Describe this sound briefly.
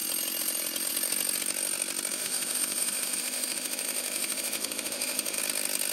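Stihl 036 (MS 360) two-stroke chainsaw running steadily.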